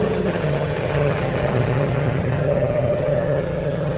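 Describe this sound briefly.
Engine of a Polaris RZR 1000 cc side-by-side buggy running under way over sand.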